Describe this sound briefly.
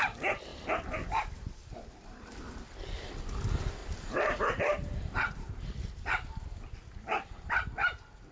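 Dogs barking and yipping in play, in several quick clusters of short barks with pauses between.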